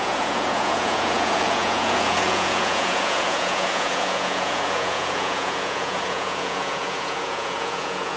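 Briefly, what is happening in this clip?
Kubota L3400 compact tractor's diesel engine running steadily while its rear rotary cutter mows tall weeds.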